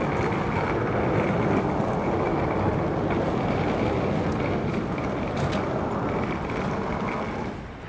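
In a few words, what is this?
vehicle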